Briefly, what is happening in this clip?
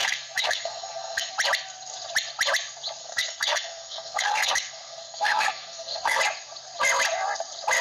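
Common quail calling: a dense, continuous run of overlapping short chirps and clicks.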